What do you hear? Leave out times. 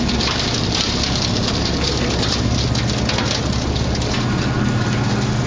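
Kubota B2650 tractor's three-cylinder diesel running steadily, with the dense crackle of a rotary cutter (brush hog) shredding briars and undergrowth.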